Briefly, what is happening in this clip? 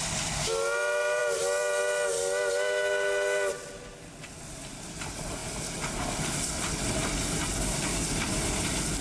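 Steam locomotive on a sugar cane train working with a steady hiss of steam and exhaust.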